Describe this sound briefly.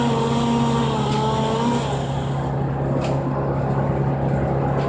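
Brush chipper's engine running steadily at constant speed, a loud even drone.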